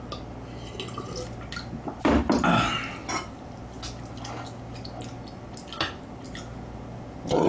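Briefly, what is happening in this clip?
Close-miked eating: chewing and lip-smacking, with utensils clicking against a metal pot and bowl.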